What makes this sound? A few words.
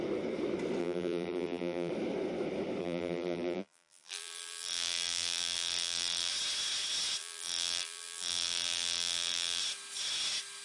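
forge and grinder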